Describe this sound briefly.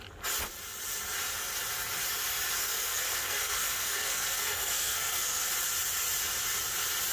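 Oxy-fuel cutting torch cutting through rusty steel.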